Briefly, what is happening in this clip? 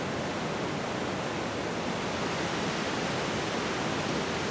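Waterfall rushing.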